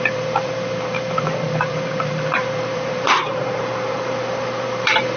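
Irregular sharp clicks and taps, mostly faint, with a louder one about three seconds in and another near the end, over a steady faint hum.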